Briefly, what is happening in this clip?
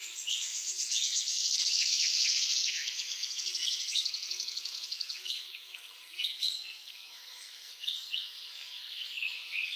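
Birdsong.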